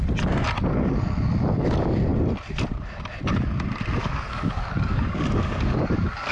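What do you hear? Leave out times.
Stunt scooter wheels rolling over rough concrete: a steady rumble with several sharp clicks as the wheels cross cracks and joints in the slab.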